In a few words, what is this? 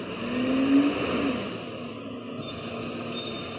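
garbage truck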